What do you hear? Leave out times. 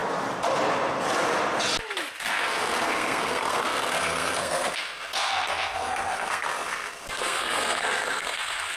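Skateboard wheels rolling on concrete in long rushing stretches, broken several times by sharp clacks of the board hitting the ground.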